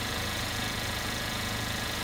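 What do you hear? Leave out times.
An Audi 1.4 TFSI four-cylinder petrol engine starts and settles into a steady idle. It is its first start-up after the intake manifold and throttle body seals were replaced.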